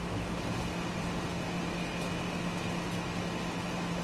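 A steady mechanical hum: a constant low tone under an even hiss, unchanging throughout.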